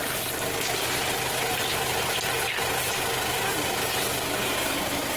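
Mitsubishi L200 pickup's engine idling steadily, with a few faint clicks over it.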